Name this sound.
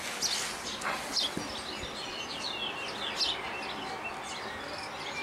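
bird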